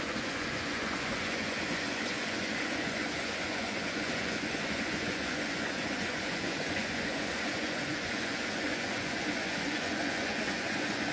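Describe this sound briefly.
Steady rushing of a shallow stream flowing over rock.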